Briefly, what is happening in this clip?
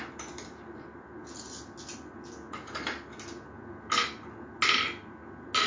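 Glass marbles clicking as they are sown into and picked out of the pits of a wooden Gurpale (mancala-type) board.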